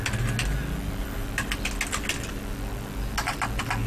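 Typing on a computer keyboard: scattered keystrokes in a few short runs, quickest near the end.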